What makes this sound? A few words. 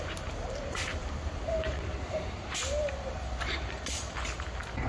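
clicks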